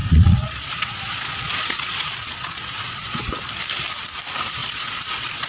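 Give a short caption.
Tall dry grass and reed stalks rustling and crackling as someone forces a way through them, the stalks brushing close against the microphone.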